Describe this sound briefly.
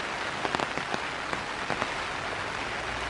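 Steady rain falling, an even hiss with many sharp drops striking close by.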